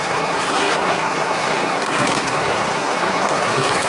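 A small engine running steadily, with a few sharp knocks or clinks about two seconds in and again near the end.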